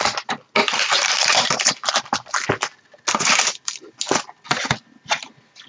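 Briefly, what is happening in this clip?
Plastic wrap and cardboard rustling and crackling in irregular bursts as a sealed Bowman Sterling football card box is unwrapped, its lid opened and the packs inside handled.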